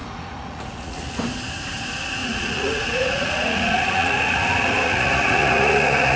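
Tokyo Metro 8000 series subway train pulling away and accelerating. After a knock about a second in, the traction motors' whine climbs in pitch, several tones rising together, while the running noise grows louder.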